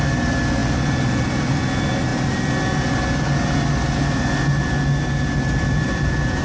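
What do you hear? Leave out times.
Heard from inside the cab: a vehicle engine running steadily under load while a front-mounted snow blower throws snow, with a steady high whine over the engine's low running.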